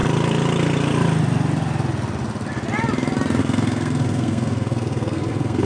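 Small motorcycle engine running steadily under way, with a fast even pulse. A few short high chirps come about three seconds in.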